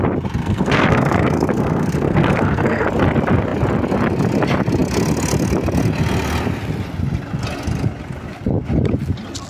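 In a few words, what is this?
tractor engine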